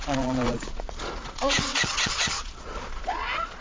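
Airsoft gun shots: a quick string of about five sharp pops near the middle, with a person's call near the start.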